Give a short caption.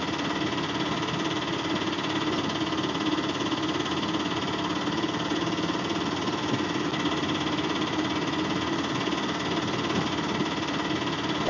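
Birds chirping.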